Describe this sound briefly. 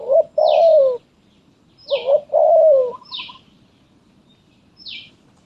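Spotted dove cooing.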